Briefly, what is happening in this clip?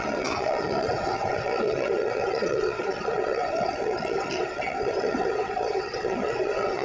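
Chicken pieces deep-frying in large pans of oil: a steady, even sizzle of bubbling oil.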